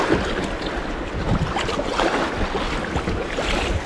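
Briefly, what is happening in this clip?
Sea kayak paddle strokes splashing in choppy sea water, waves slapping around the hull, over wind noise on the microphone.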